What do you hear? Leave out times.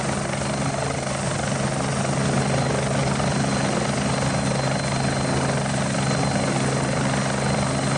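Ansat helicopter's twin turboshaft engines and rotors running on the ground: a loud turbine hiss and whine.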